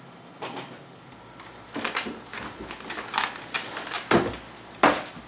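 Clicks and knocks from a person at a desk: light clicks of typing on a computer keyboard, then handling knocks, with two louder knocks about four and a half seconds in.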